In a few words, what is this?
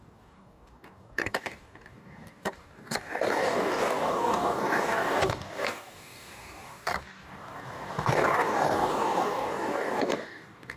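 skateboard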